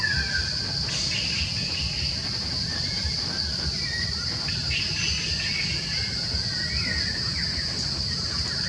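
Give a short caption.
Steady, high-pitched drone of insects in the forest, with scattered short chirping calls throughout over a low background rumble.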